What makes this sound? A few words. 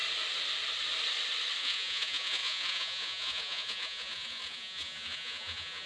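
frying food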